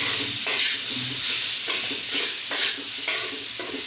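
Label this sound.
stir-frying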